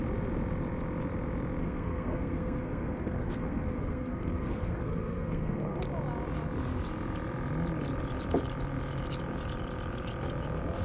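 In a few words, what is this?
ambient drone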